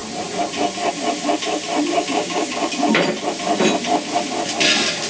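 Small industrial steam tank locomotives standing in steam, hissing steadily, with a sharp knock about three seconds in and a louder burst of steam about four and a half seconds in.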